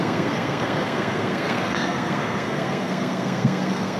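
Steady background noise with a faint low hum, and a couple of faint clicks about two seconds in and near the end.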